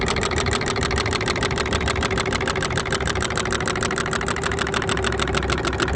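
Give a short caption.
Large DIY Stirling engine with a 6-inch flywheel, running on concentrated sunlight.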